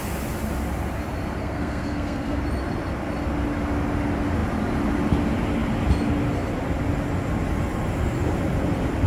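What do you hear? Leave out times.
JR 381 series electric train standing at the platform with a steady rumble.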